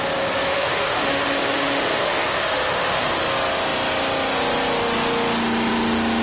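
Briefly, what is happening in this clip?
A 665 cubic inch (10.9 L) big-block Chevy stroker V8, carbureted and naturally aspirated, running on an engine dyno through open four-into-one dyno headers.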